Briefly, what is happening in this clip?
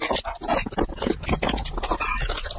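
A utility knife slitting packing tape on a cardboard box, with the tape and cardboard crackling and rustling in many short sharp clicks and crunches.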